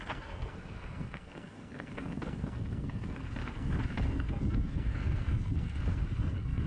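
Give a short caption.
Wind buffeting the microphone over the rumble of mountain bike tyres rolling on a dirt singletrack, with irregular knocks and rattles as the bike runs over bumps.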